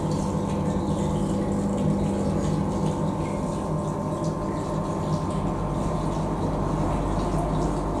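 Two submersible electric water pumps running steadily in shallow water, drawing down the last of a flood testing tank: a constant hum over the noise of moving water.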